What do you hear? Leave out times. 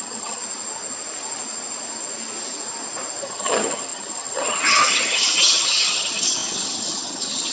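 Steady, shrill drone of insects on one high tone throughout.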